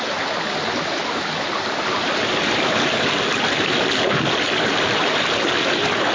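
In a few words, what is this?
stream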